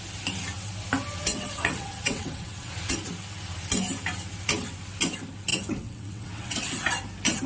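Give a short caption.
Metal spatula scraping and clanking against a kadai as leafy greens are stir-fried, with the oil sizzling.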